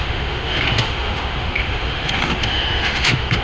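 Scattered light clicks and knocks of a metal canning-jar lid and a plastic lotion pump being handled and worked onto a glass mason jar, over a steady background hum.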